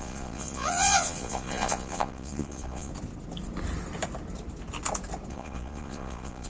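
A rhesus macaque gives one short, wavering squeal about a second in. Faint scattered clicks come before and after it.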